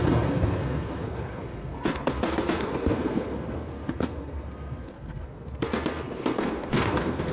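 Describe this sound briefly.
Aerial firework shells bursting: many sharp bangs in quick succession.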